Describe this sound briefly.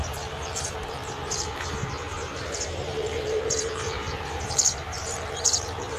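Insects chirping.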